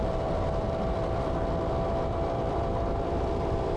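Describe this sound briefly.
Dirt bike engines cruising down a street, the pitch drifting slowly up and down with the throttle, never dropping to idle, with wind rumbling on the microphone.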